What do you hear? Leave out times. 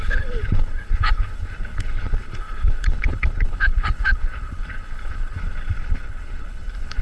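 A pair of horses pulling a driving vehicle over snow: constant low knocking and rumble of hooves and the rig shaking the mounted microphone, with a steady hiss and clusters of short high squeaks from the moving harness and vehicle.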